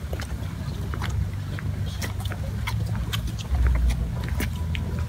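Footsteps of many people walking on stone paving: a stream of irregular clicks and scuffs, over a low rumble that swells briefly about three and a half seconds in.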